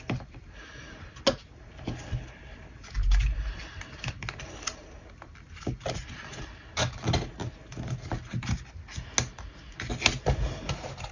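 Irregular clicks, taps and light rustling of card and paper packaging being handled, with a dull bump on the table about three and a half seconds in.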